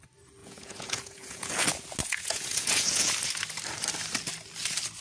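Leaves and brush rustling and crackling close by, with scattered sharp clicks and knocks, starting about half a second in after near quiet.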